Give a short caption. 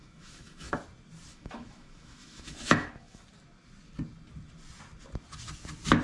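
Kitchen knife slicing and coring a peeled apple on a wooden cutting board: soft scraping of the blade through the fruit, with a few sharp knocks.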